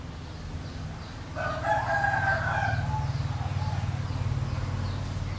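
A single drawn-out animal call, about one and a half seconds in and lasting just over a second, over a steady low hum.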